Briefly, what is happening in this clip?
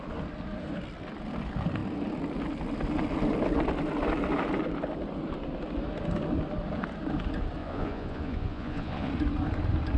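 Electric mountain bike ridden fast down a gravel trail: knobby tyres rumbling over gravel and wind buffeting the microphone. A steady hum from the Yamaha mid-drive motor comes and goes in spells.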